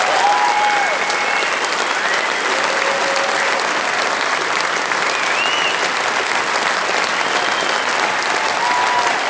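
Large audience applauding steadily, a dense, even clapping with a few voices calling out over it.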